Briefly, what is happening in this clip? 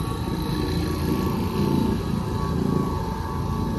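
Oreck Orbiter orbital floor machine running steadily as its pad scrubs the carpet in very low moisture cleaning: a constant motor hum over a low rumble.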